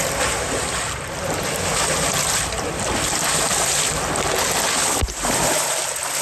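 Water rushing and splashing steadily, as in a swimming pool during swimming, with an abrupt change about five seconds in, after which it is a little quieter.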